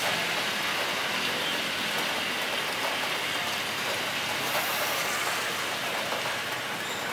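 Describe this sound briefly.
Jet airliner engines running at a distance, with steady rain hiss.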